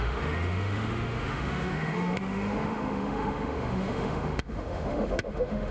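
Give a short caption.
Ford F-250 Super Duty pickup's engine running under load as the truck crawls over rough ground, the revs rising and falling.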